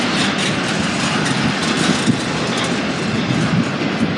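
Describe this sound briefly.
Freight train rolling past: a steady rumble of wheels on rail with irregular clanks.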